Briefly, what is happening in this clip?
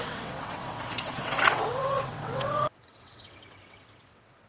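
Chickens clucking softly, with a few sharp scrapes or clicks from digging in soil.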